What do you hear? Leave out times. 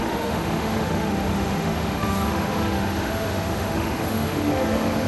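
Steady low rumble of indoor background noise, with faint, distant voices.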